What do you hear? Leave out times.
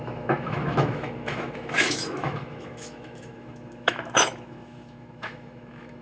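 Dishes and utensils clattering on a kitchen counter.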